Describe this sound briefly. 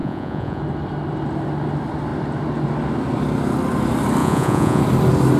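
Jet airliner engines running on the airfield.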